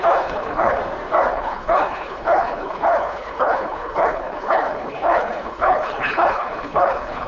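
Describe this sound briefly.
A dog barking steadily at a helper in the blind, the bark-and-hold of a protection-sport routine.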